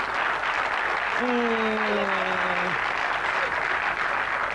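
Studio audience applauding. Partway through, one voice calls out a single long note that slowly falls in pitch for about a second and a half.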